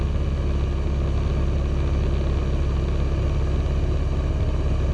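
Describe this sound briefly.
Socata TB9 Tampico light aircraft's four-cylinder piston engine and propeller droning steadily, heard from inside the cockpit during the descent toward circuit height.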